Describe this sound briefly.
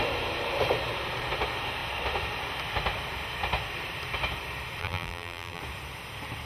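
Akita Nairiku Railway AN-8900 diesel railcar running past, its wheels clacking over rail joints in a regular beat. The sound swells as it passes and fades as it draws away.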